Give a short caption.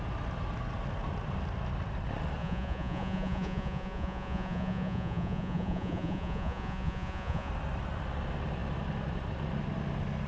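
Harley-Davidson Sportster SuperLow 883's air-cooled V-twin on its stock exhaust, running while the bike is ridden. The engine note rises and falls several times with the throttle.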